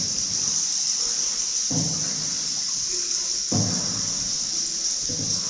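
Boat paddle strokes in the water, one about every two seconds, each a sudden splash and swish that fades, over a steady high hiss.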